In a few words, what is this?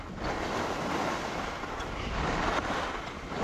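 skis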